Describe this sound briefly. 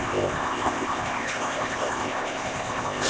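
Waterfall and stream water rushing steadily over rock.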